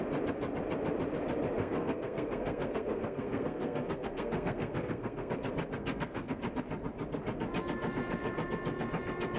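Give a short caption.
Steam locomotive hauling a train across a viaduct.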